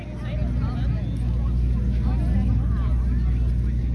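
Steady low rumble of an engine running, with faint voices in the background.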